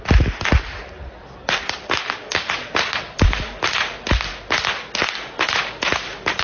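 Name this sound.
whip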